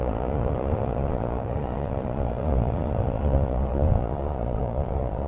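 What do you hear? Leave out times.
Steady road and engine rumble inside a moving car's cabin, even throughout, with a faint steady hum above it.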